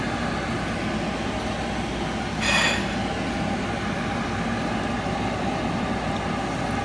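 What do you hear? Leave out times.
Steady mechanical hum with a few faint held tones.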